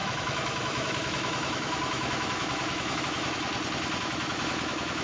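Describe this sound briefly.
Small engine driving a belt-driven air compressor, running steadily at an even speed.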